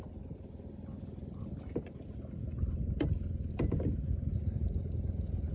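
Steady low rumble aboard a small fishing boat, with three short sharp knocks at about one and a half, two and a half and three and a half seconds in.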